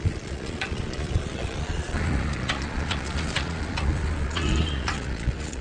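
Outdoor ambience: a steady low rumble with scattered sharp clicks, and a brief pitched sound about four and a half seconds in.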